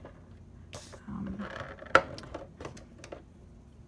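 Handling noise of cardstock and a scoring tool on a score board: soft rustles and light taps, with one sharp click a little over two seconds in.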